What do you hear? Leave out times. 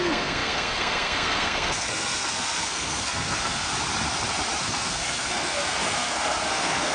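Steady rush of fast whitewater from the falls and river.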